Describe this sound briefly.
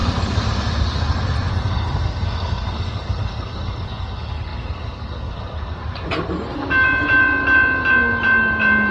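A passing train's noise fading away.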